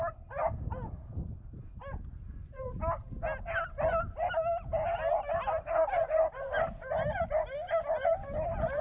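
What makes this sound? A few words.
beagle pack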